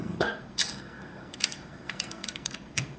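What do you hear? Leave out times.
Plastic Lego bricks clicking and clattering as small pieces are handled and pressed onto a model car chassis, a scattering of short, sharp clicks.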